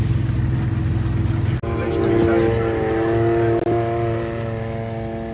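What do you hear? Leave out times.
Golf cart running at a steady pace over grass and dirt, a continuous low drone.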